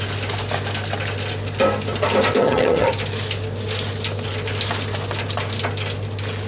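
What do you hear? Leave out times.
Electric deep fryer with hot oil sizzling while its steel wire basket and lid clatter and knock against the fryer.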